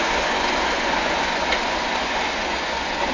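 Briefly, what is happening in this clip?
Diesel locomotive hauling a train of coaches away, its engine running with a steady whine and slowly fading as it recedes.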